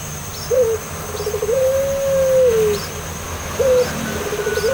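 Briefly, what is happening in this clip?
Barbary dove (puter pelung, a long-cooing ringneck dove) cooing.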